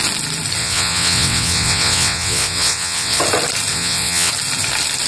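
Cumin seeds, chopped green chilli and nigella seeds sizzling in hot oil in a pan: a steady frying hiss with a sharp click near the end.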